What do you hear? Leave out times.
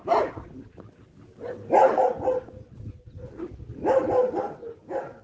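Dogs barking in repeated bouts.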